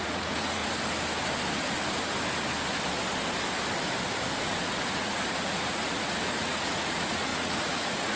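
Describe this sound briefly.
Steady, unbroken rush of a large whitewater rapid, its waves running high at a flow of about 25,000 cfs.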